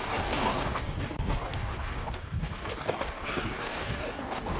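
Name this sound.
wind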